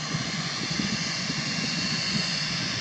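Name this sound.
jet engine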